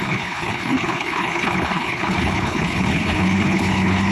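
Diesel tractor engines running under load as a Sonalika tractor pulls a Swaraj 855 FE, mired in deep mud, by a chain. The engine note rises about three seconds in and holds higher as the tractors pull.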